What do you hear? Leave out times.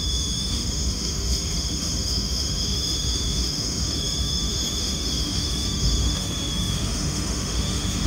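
Night-calling insects trilling steadily.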